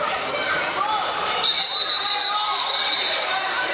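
Referee's whistle blown once, a steady high tone held for nearly two seconds, starting about one and a half seconds in, over the chatter of players and spectators in a large indoor hall.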